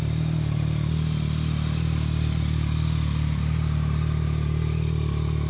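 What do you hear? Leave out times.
2015 Yamaha MT-09's inline-three engine idling steadily through a full Akrapovic exhaust system.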